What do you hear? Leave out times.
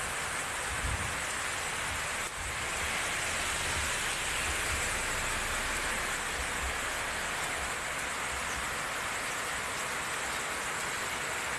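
Heavy rain pouring steadily onto the road and roofs.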